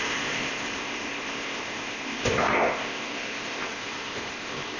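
A hand-held garlic press gives a sharp click and a short rasp about halfway through as garlic cloves are squeezed through it, over a steady hiss.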